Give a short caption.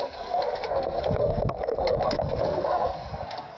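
Underwater water noise on a speargun-mounted camera: water gurgling and rushing around the housing, broken by scattered knocks and clicks that are denser in the first two-thirds.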